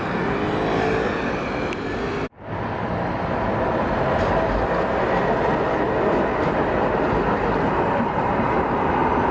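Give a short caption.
Street traffic with a car driving past.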